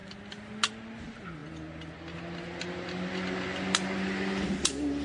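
A motor vehicle engine running steadily, its pitch dropping about a second in and rising again near the end, and getting louder. Three sharp metal clicks come from a folding entrenching tool being folded and locked.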